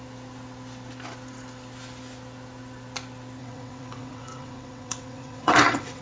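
Circuit board being desoldered with a soldering iron: quiet apart from a faint steady hum and a few light clicks, then two loud, short knocks about a second apart near the end as the board is jolted to free the capacitor.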